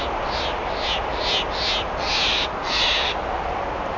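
Steady mountain wind ambience, with a run of about seven short raspy high-pitched sounds that come a little longer each time and stop about three seconds in.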